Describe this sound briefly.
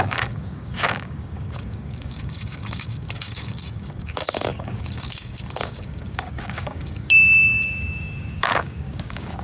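Plastic toy baby rattle jingling as small plastic toys are handled and knocked against concrete paving, with a string of sharp clicks and knocks.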